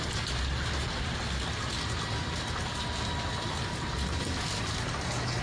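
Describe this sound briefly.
Steady rain shower with gusty wind: a constant hiss of rain with scattered drop ticks, over a low rumble of wind that rises and falls.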